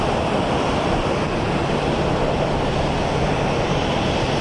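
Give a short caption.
Aircraft engine noise running steadily at an even level, with a thin high whine above the rush.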